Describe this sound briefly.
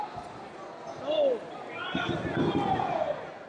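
Referee's whistle blown to restart a wrestling bout.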